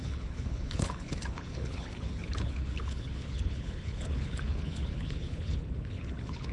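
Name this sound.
fish splash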